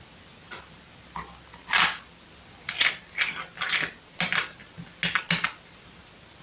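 Coins set down into a cardboard coin bank's drawer tray. One sharp click comes about one and a half seconds in, then a quick run of about eight light clicks as the coins land on the cardboard and on each other.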